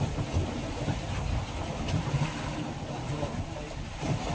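A fishing boat's engine running steadily at sea, a low rumble mixed with wind and water noise.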